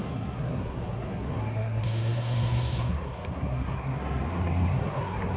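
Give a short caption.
1972 Chevrolet Corvette's original 350 V8 running through dual exhaust.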